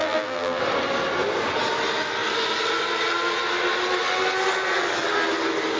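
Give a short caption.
Several motorcycle-engined Legends race cars running at racing speed around an oval, with no pauses. Their engines sound at several different pitches at once, each slowly rising and falling as the cars circle the track.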